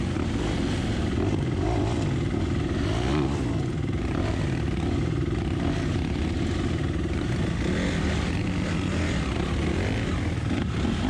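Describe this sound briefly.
Dirt bike engine running while riding along a trail, at a fairly steady level with no big revs.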